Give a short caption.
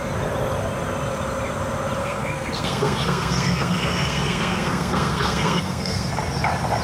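Insects, crickets among them, trilling steadily in two high, even tones, with a few short bird chirps.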